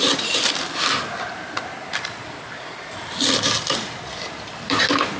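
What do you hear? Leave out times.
Knife cutting vegetables on a thin plastic cutting board: four short runs of crisp cuts and taps against the board.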